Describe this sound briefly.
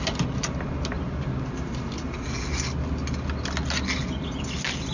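A bunch of keys jangling, with scattered clicks and knocks of handling at a keycard door lock as a card is tried and the lever is taken.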